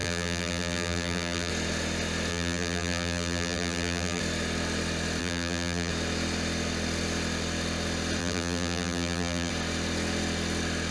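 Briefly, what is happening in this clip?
Poulan Pro riding lawn tractor engine running steadily at an even speed while the tractor drives along.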